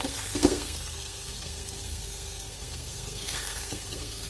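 Wooden spatula scooping thick tamarind curry out of a kadai: faint, with a few soft scrapes, the clearest two in the first second.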